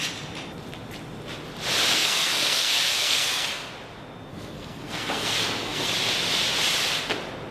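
A large printed sheet dragged across the floor in two long pulls, each a rushing scrape of a couple of seconds, with a short pause between them.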